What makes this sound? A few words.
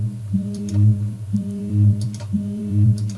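mouse click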